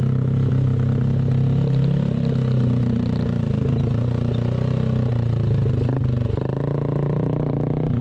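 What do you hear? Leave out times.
A vehicle engine runs steadily under load, its pitch drifting up and down with the throttle, with some rattling.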